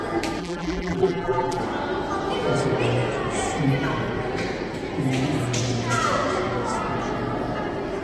ZKM Museum
children at the intrance hall of the museum and sound of the installation of Alvin Lucier I ma sitting in the room
Karlsruhe, Germany, 4 November